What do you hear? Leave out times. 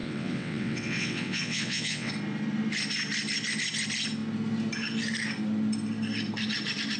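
A precision-ground flat stone rubbed back and forth on the steel gib of a Centec milling machine table slide.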